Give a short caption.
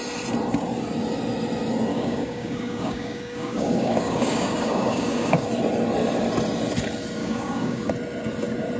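Vacuum cleaner running steadily with a constant whine as its nozzle sucks dust and debris out of a car's glovebox cavity, with occasional scrapes and knocks from the nozzle.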